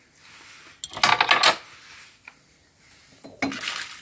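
Clatter of a metal table knife and a pastry brush being set down: a quick run of metallic clinks about a second in, and a shorter knock near the end.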